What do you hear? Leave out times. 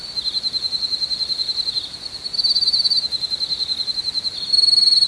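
Crickets chirping.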